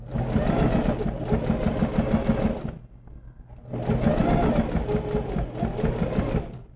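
Sewing machine stitching a straight seam in two runs of about three seconds each, with a pause of about a second between them.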